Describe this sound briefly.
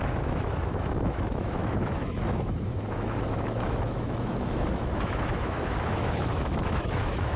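Heavy wind noise on the microphone of a moving motorcycle, with the 2015 Yamaha FZ6R's engine running steadily underneath.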